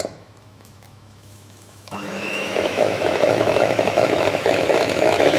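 Electric hand mixer switched on about two seconds in, then running steadily with a constant hum, its whisk beaters whipping a thick cream and egg mixture in a steel bowl.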